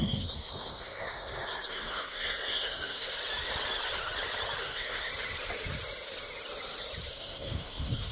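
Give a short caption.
Motors and gears of an RC Clod Buster monster truck whining as it drives through mud.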